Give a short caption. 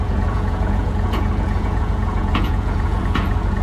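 The British AEC AH-690 six-cylinder diesel of a 1957 Brill CD-52 bus running steadily at low revs through a straight pipe, with no muffler fitted, as the bus creeps up a trailer ramp. A few sharp clicks come through over it.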